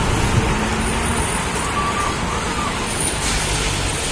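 Passenger train running away down the track, its coaches' wheels rumbling on the rails and slowly fading as it recedes.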